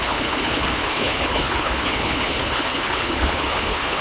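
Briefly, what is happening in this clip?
Heavy rain pouring down, a steady, even hiss.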